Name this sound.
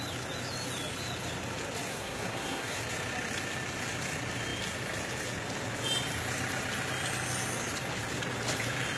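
vehicle engine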